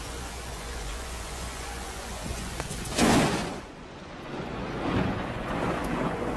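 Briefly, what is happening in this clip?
Thunder from close lightning strikes.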